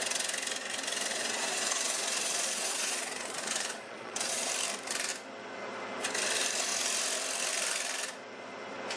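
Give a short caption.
Wood lathe running while a turning tool cuts the bottom of a spinning wooden bowl.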